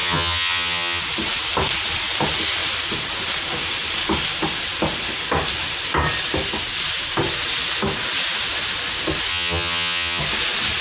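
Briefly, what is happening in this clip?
Vegetables frying in a frying pan on a gas hob, a steady sizzle, as a wooden spoon stirs them and knocks against the pan.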